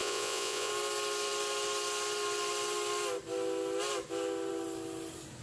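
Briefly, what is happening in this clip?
Steam whistle of a geared steam locomotive sounding a chord in repeated signals: long blasts, two of them ending in two quick short toots, and one short toot. Between blasts the locomotive's working rumble and hiss carry on.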